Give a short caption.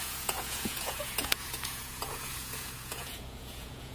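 Metal spatula stirring and scraping food frying in oil in a steel wok, with sizzling and scattered clicks of the spatula against the pan.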